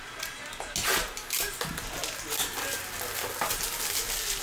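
Plastic shrink wrap being torn and peeled off a trading-card box, crinkling and crackling in irregular bursts, with the cardboard box handled.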